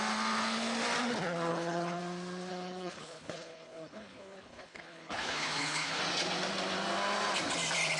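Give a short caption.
Skoda Fabia R5 rally car's turbocharged 1.6-litre four-cylinder engine driven hard.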